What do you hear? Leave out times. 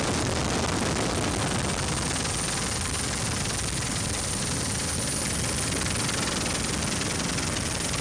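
Helicopter in low flight heard from inside the cabin with the side door open.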